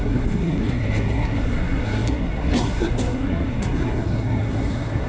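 Steady running noise heard inside the cabin of a 200 series Shinkansen train at speed: a loud, low rumble with a faint steady hum over it, and a few brief clicks around the middle.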